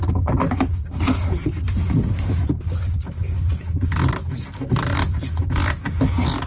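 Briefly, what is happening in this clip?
Screwdriver turning screws into the plastic wheel-arch liner and undertray, with scattered clicks and scrapes of tool and plastic.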